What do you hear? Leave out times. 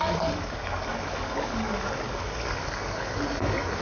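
Onion-and-ghee masala bubbling in a non-stick pot as boiled beef pieces are added, a steady simmering hiss.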